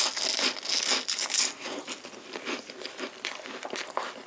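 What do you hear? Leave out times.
Close-miked crunching and chewing of flaky puff pastry, chocolate-coated palmier carré.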